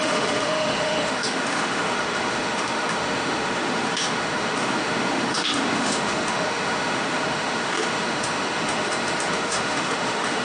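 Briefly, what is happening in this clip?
Irregular light knocks and clicks of walnut shelf parts and metal fittings being handled and fitted together during assembly of a folding shelf.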